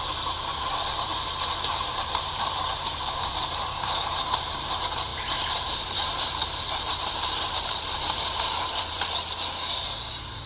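High-pressure drain-jetting water hissing loudly and steadily, over a low steady rumble; the hiss swells about four seconds in and eases off shortly before the end.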